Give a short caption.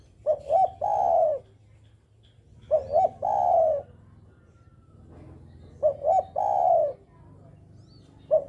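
Spotted dove cooing.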